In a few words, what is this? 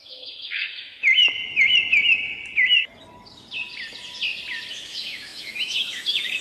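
bird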